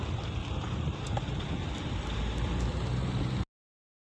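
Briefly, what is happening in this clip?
Heavy rain pouring down, a steady hiss with scattered sharp drop ticks over a low rumble.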